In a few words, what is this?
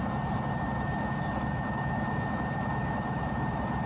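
diesel locomotive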